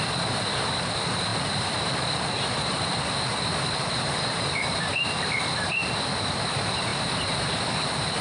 水上巷, 桃米里, Nantou County - Standing on the bridge
Early morning, Bird sounds, Insect sounds, Stream gathering place, Chicken sounds
Zoom H2n MS+XY
Puli Township, 水上巷